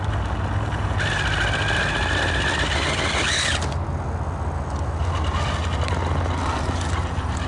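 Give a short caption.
Axial Capra RC rock crawler's small electric motor and geartrain whining as it crawls over rubble.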